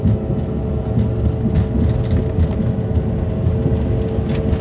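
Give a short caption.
Cabin noise of a Bombardier CRJ regional jet moving along the runway: the steady low rumble of its rear-mounted turbofan engines and rolling wheels, with a faint high whine and scattered knocks and rattles.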